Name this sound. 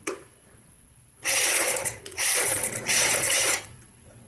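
sewing machine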